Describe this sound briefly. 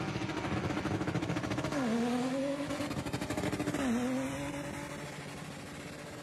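SUV engine revving hard at high rpm while its tyres spin and squeal in a drifting burnout.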